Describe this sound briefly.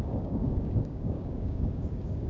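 Thunder rumbling on without a break, low and rolling, with faint rain ticks over it.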